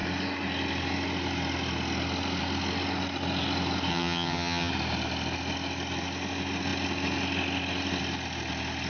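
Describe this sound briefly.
Sonalika tractor's diesel engine running under load as it pulls through deep paddy mud.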